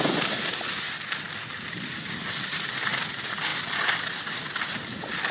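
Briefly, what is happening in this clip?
Wind rushing over the microphone and skis scraping over packed snow while skiing downhill, a steady rushing noise with several louder swells.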